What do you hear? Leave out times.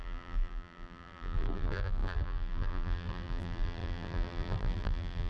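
Breaking surf and whitewater washing up a sandy beach close by, with wind gusting on the microphone.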